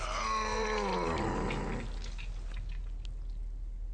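A drawn-out, animal-like groan lasting about two seconds, sliding steadily down in pitch and fading out.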